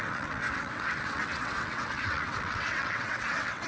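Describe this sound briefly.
A large flock of domestic ducks quacking together in a faint, continuous, dense chatter.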